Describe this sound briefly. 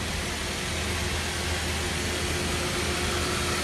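A motor running steadily with a low, even hum, over light outdoor hiss.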